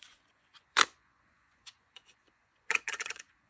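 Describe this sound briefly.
Fujifilm Instax Mini instant camera being loaded with a film pack: sharp plastic clicks and knocks as the cartridge is seated.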